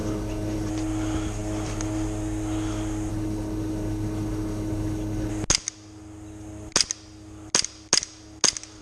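Airsoft gun firing five single shots, sharp snapping cracks spaced unevenly over about three seconds, the first about five and a half seconds in. Before the first shot a steady low hum.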